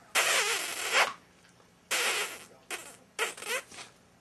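Border Collie puppy stirring in a wire crate, making four rasping bursts of noise, the first and longest lasting about a second.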